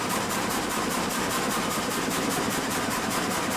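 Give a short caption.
Vertical log frame saw with several reciprocating blades cutting a log. It makes a loud, steady mechanical noise with a fast, even pulse.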